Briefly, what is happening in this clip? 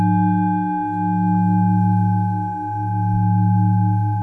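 Crystal and Tibetan singing bowls played together: deep sustained tones that waver in slow, even pulses.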